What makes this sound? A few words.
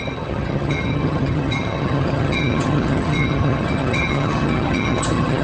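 train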